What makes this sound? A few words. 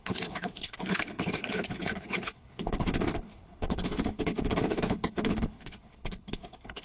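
screwdriver scraping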